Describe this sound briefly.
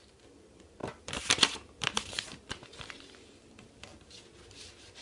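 A sheet of paper being folded by hand on a tabletop and its crease pressed flat, rustling and crinkling in short irregular swishes.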